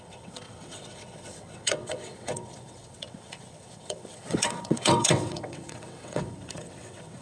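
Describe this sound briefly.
Handling noise from wiring a combustion blower motor: scattered sharp clicks and light knocks as wire leads, connectors and flexible metal conduit are worked against the motor and furnace door.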